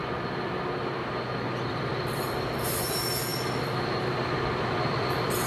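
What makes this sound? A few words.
freight train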